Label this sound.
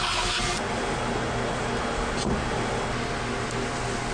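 power tool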